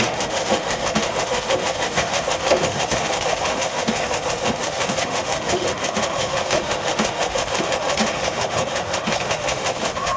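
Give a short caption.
Sewing machine stitching a long straight seam in cotton cloth.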